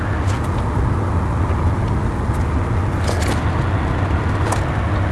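Steady low mechanical hum of shop background noise, with a few light clicks as a Loctite bottle is handled against the steel axles.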